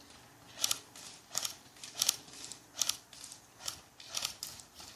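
Airsoft guns firing single shots: sharp snaps at uneven gaps, about seven in all, one every half second to second.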